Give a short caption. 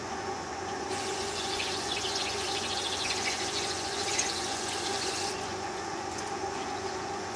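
Turret lathe running with a steady two-tone hum while a drill bores out the excess material in a model diesel engine's crankcase casting, cutting-oil coolant pouring onto the work. Three stretches of brighter hissing cutting noise come and go over the steady run.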